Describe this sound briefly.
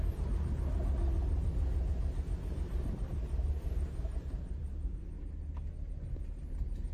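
Steady low rumble of a Mahindra SUV's engine and tyres, heard from inside the cabin on a rough dirt road.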